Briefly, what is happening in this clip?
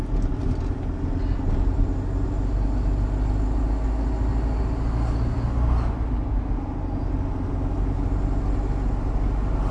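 An Iveco Eurocargo lorry's engine running steadily with low road rumble, heard from inside the cab while driving.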